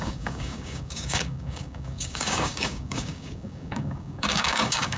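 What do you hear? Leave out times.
Small plastic LEGO bricks clicking and clattering as they are picked up, set down on the tabletop and pressed together.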